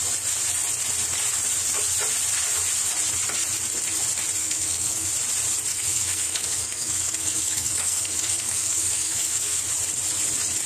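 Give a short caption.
Broccoli florets sizzling in hot oil in a nonstick frying pan, a steady loud hiss, with light scrapes and knocks as a wooden spatula stirs them.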